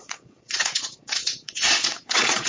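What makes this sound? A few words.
card pack wrapper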